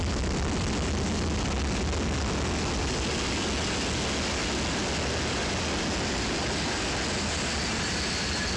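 Freight train of gondola cars and tank cars rolling past close by: a loud, steady rush and rumble of wheels on rail.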